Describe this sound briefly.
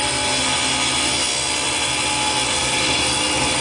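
Table saw running with its blade cutting through an acrylic sheet: a loud, steady, high-pitched whine and hiss that holds throughout.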